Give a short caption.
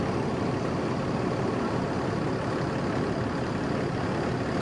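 Steady noise of idling diesel coach engines, with no single sound standing out.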